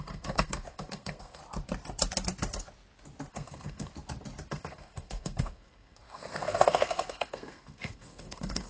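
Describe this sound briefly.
Fast typing on an ASUS laptop keyboard: a dense patter of plastic key clicks.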